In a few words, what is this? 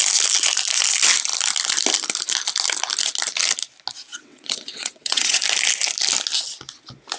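foil wrapper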